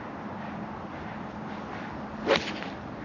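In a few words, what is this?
golf shot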